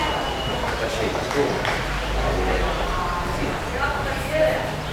Soundscapes > Urban
AMB Calella, Barcelona, Spain people pass, street, birds LR
Calella, Barcelona, Spain People pass by on the street, birds singing.
Barcelona, birds, Calella, people, Spainpeople